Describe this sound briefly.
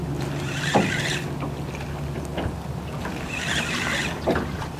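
Spinning reel's handle turned in short spells with pauses between, a stepped jig retrieve, over a low steady hum and a few light clicks.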